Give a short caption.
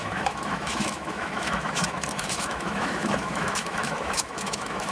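Small electric motor of a LEGO toy train running steadily, with many clicks and rattles.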